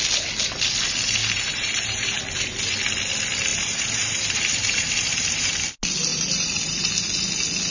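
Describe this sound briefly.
Water gushing from an open outdoor tap and splashing onto a concrete floor, a steady hiss.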